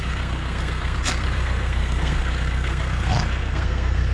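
Heavy vehicle engine idling steadily with a low, even hum.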